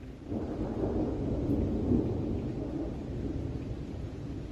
Soundscapes > Nature
STORM-Samsung Galaxy Smartphone, MCU Thunderstorm, Heavy Rain, Loud Boom At Beginning Nicholas Judy TDC
Thunderstorm with heavy rain - thunder boom in the very beginning.